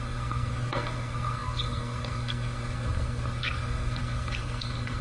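Tennis rally on a hard court: one sharp racket strike on the ball about half a second in, followed by several fainter hits and ball bounces.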